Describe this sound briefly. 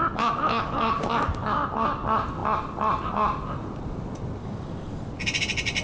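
Eurasian magpies calling: a few separate harsh calls.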